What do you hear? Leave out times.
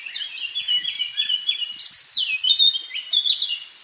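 Songbirds singing outdoors in several bursts of quick, varied chirping phrases, with quieter gaps in between.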